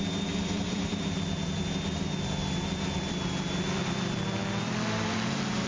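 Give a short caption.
Quadcopter's electric motors and propellers buzzing loudly and steadily, heard from the GoPro mounted on its frame, with a high whine above the hum; the pitch wavers slightly as the motor speeds change.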